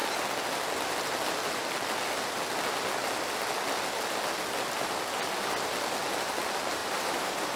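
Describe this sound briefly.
Steady rain sound: an even, unbroken hiss with no drops or gusts standing out.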